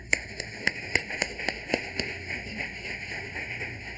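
Audience applauding. There are a few loud, separate claps in the first two seconds, then a softer, denser patter of clapping.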